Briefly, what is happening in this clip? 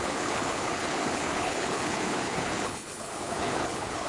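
Blown-film extrusion line running: a steady rushing noise like blowing air, with a faint high whine.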